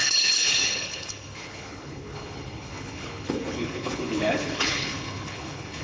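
Metal clinking and ringing from a cable-pulley gym machine's hardware as the rope attachment is picked up off the floor, a sharp clink followed by about a second of rattling, then quieter handling sounds.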